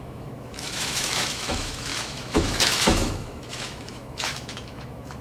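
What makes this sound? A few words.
cat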